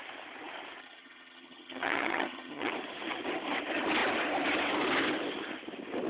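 Rushing noise of a snowboard sliding fast over snow with wind buffeting the microphone, growing sharply louder about one and a half seconds in.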